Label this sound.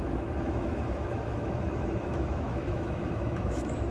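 golf cart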